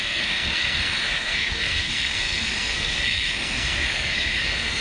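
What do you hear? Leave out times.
Jet ski engine running steadily with a constant whine.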